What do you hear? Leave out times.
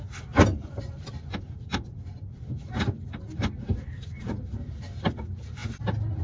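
Steering rack of a Honda Accord being worked up into place under the car: irregular metal knocks and scraping.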